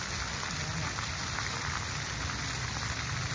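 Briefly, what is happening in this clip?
Splash pad water jets and a mushroom fountain spraying steadily, the water pattering down on wet concrete.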